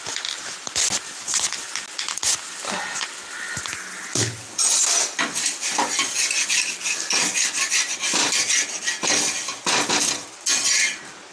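A metal utensil scraping and clinking against a dosa pan while a dosa is worked loose and lifted: a string of irregular scrapes and clicks, busiest in the second half, with a heavier knock about four and a half seconds in.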